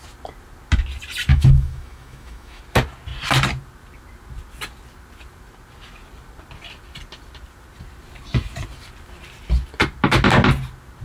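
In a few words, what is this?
packaging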